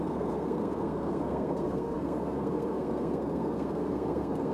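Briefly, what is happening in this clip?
Cabin noise of an Airbus A320 in cruise: the steady rush and rumble of airflow and engines heard from a window seat.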